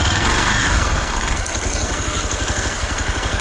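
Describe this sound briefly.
Hero XPulse 200's single-cylinder engine being ridden, the revs rising and falling with several throttle surges.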